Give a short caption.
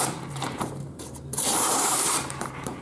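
Factory edge of an HX Outdoors TD-09 bushcraft knife slicing through thin leaflet paper in a sharpness test.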